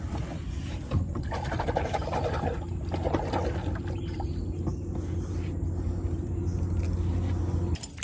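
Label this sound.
fishing reel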